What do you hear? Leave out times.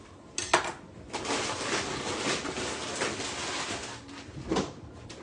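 Plastic wrapping film crinkling and crackling as it is pulled off a wooden crate of oysters, in several loud bursts.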